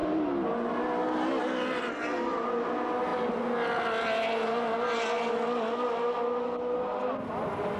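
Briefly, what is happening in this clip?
Ferrari 360 Challenge race car's V8 engine running hard at speed.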